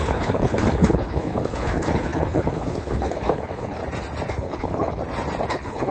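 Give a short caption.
Vehicle engine and road rumble from a vehicle driving alongside the race, with indistinct voices over it and louder swells now and then.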